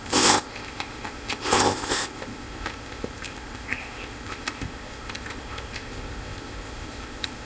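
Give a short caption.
A person slurping glass noodles and soup.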